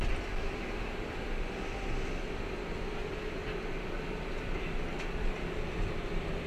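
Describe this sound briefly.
Ikarus 412 trolleybus heard from inside while under way: a steady low rumble of the ride.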